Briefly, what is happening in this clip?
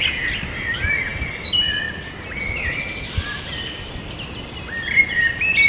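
Several songbirds singing and calling at once, overlapping quick chirps and short whistled sweeps.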